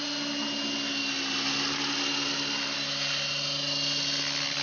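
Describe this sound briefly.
Electric T550 RC helicopter running, its rotor hum and high motor whine steady while it flies in and lands.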